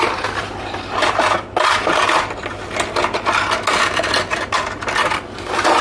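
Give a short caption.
Irregular bursts of rapid clicking and clattering of small hard objects.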